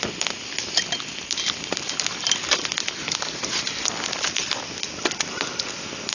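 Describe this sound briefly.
Wood campfire crackling.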